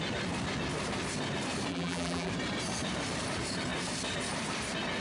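Passenger train coaches passing at speed close by: a loud, steady rush of wheel and air noise, with wheels clattering over the rail joints.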